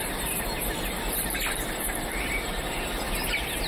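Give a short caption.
Birds chirping and calling throughout.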